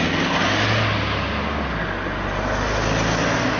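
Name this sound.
level crossing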